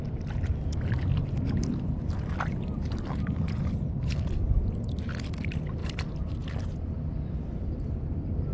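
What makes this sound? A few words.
fishing cast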